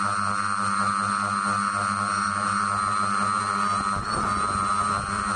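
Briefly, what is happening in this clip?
Tricopter's electric motors and propellers running steadily in a low hover, a loud even whine and drone.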